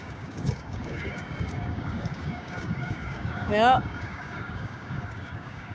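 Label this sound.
wind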